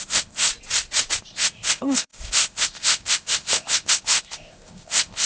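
Broom sweeping a concrete floor: quick, even scratchy strokes, several a second, with a short pause about four and a half seconds in.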